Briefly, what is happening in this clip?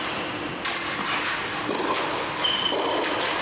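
Tennis rally on an indoor clay court: repeated thuds of racket strikes and ball bounces, echoing in a large air-dome hall over a steady background rush.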